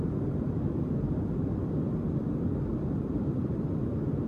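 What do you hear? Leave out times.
Steady low cabin noise inside a Boeing 737-700 on approach: its CFM56-7B engines and the airflow over the fuselage, heard as an even, unchanging rumble.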